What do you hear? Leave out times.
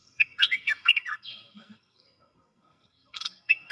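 Bulbul (merbah lekir) singing.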